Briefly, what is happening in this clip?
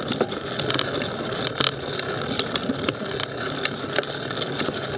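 Mountain bike riding a rough dirt singletrack: a steady rumble of knobbly tyres on the trail, with frequent knocks and rattles from the bike over bumps.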